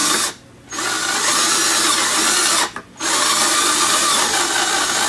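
Cordless drill driving a football helmet face-mask screw into its T-nut, the motor running in three stretches with two short pauses, about half a second in and about three seconds in.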